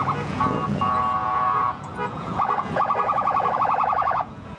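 Vehicle horns honking in repeated bursts of a steady pitch, two long blasts after shorter toots, over the low rumble of slow-moving motorcycle engines. The rumble drops away abruptly near the end.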